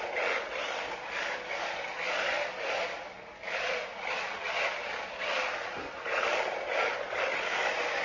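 Drift tyres of two 1/16-scale toy RC drift cars sliding on a smooth floor: a hissing scrape that swells and fades about every half second as the cars slide.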